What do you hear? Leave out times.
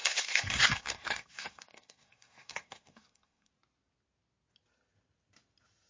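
A foil Pokémon booster pack wrapper is torn open and crinkled by hand.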